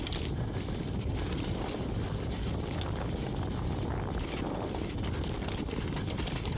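Wind buffeting the microphone of a helmet-mounted camera as a downhill mountain bike runs fast down a dirt trail. The bike's tyres rumble over the ground, with scattered clicks and rattles from the bike over bumps.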